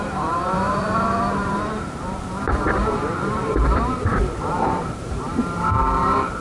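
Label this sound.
RC car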